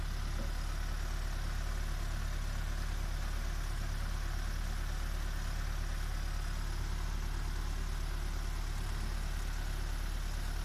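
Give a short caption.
MTZ 552E tractor's diesel engine running steadily, driving a Posch HydroCombi 22 hydraulic log splitter.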